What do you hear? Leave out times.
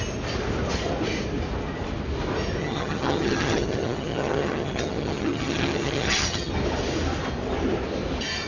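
Freight train boxcars rolling past close by: a steady rumble of steel wheels on the rails with clatter and short bursts of high wheel squeal.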